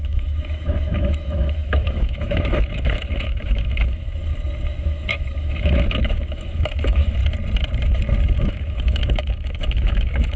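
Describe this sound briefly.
Wind buffeting a handlebar-mounted GoPro's microphone as a mountain bike rolls over a frozen, leaf-strewn forest trail, with the noise of its 29x2.1 Schwalbe Smart Sam tyres and scattered knocks from the bike.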